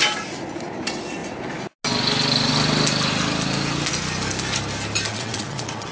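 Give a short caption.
Charcoal in a forge crackling and clicking as a metal poker stirs it. After a break comes a louder, rougher stretch of scraping and rubbing.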